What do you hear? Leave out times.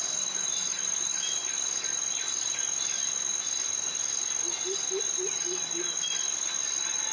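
Tropical forest chorus of cicadas and crickets.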